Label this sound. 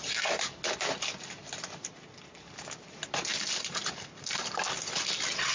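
shrink wrap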